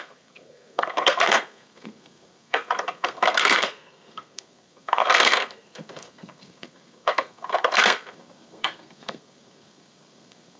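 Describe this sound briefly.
Small plastic toy drink cans clacking into the plastic loading racks of an Anpanman toy vending machine: a dozen or so short, sharp plastic clatters at irregular gaps, with quiet between them.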